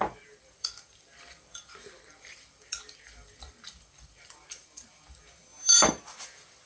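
Metal spoon stirring sliced carrot and radish in a ceramic bowl: faint scattered taps and scrapes, then one sharp ringing clink of spoon against bowl about five and a half seconds in.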